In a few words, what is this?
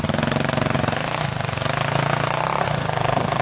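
dirt bike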